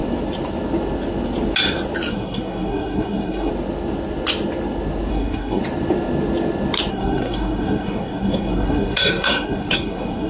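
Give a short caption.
A metal fork clinking and scraping against a plate during a meal, in scattered short clicks.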